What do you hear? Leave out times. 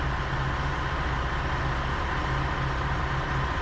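Diesel railcar engine idling steadily with a low, even hum while the train stands still.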